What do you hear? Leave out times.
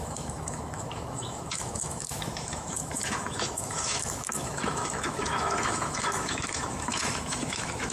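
Rabbits biting and crunching into cucumber strips: many short, crisp, irregular crunches.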